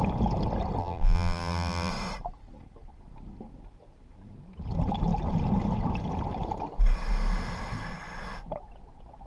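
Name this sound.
scuba regulator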